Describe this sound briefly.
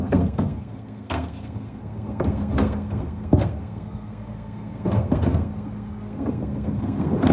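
Scania P320 refuse lorry's diesel engine running steadily to drive the hydraulic bin lifters on its Dennis body, with repeated knocks and bangs of plastic wheelie bins being tipped, shaken out and rolled about.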